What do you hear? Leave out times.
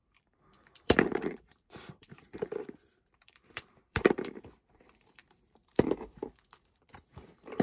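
Plastic shrink-wrap on a cardboard card-game bundle box being bitten and torn open with teeth, crinkling and crackling.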